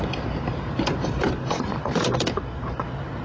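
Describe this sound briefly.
Scattered clicks and light metallic knocks of hands and tools working a clutch master cylinder loose from its mounting at the clutch pedal, over a steady low hum.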